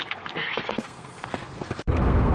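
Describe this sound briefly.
Camera handling noise, rustles and scattered sharp clicks, as the camera is swung about.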